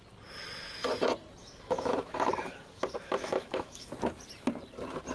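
Metal tongs clicking, tapping and scraping against a disposable aluminium foil tray while a pork shoulder is shifted in it: a run of sharp, irregular clicks and foil crinkles.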